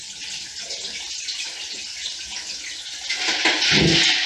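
Water being poured out of a large stainless steel stockpot into an empty bathtub: a steady splashing that swells into a heavier gush with a thud about four seconds in.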